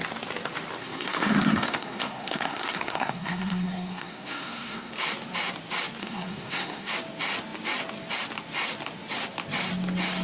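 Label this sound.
airbrush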